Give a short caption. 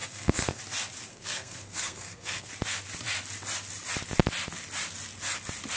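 Trigger spray bottle squeezed over and over, misting fabric stain protector onto a rug.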